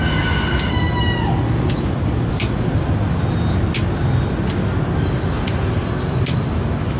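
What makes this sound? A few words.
rooster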